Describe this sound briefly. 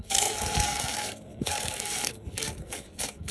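Kite string being worked fast in a kite fight. A rasping hiss comes in a few long strokes.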